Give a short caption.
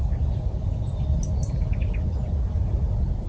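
Outdoor ambience: a steady low rumble of wind on the microphone, with a few faint, scattered bird chirps.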